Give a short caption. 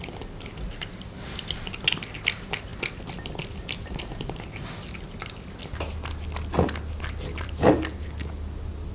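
Ragdoll cat eating wet cat food from a glass bowl.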